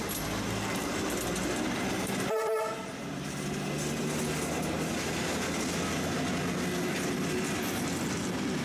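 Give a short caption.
Tait 'Red Rattler' electric suburban train running along the platform.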